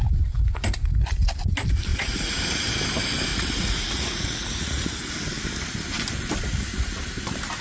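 A low outdoor rumble with a few sharp knocks, then, from about one and a half seconds in, a wood fire burning in a stone hearth: a steady hiss with faint crackles.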